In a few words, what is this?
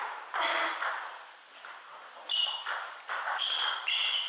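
table tennis ball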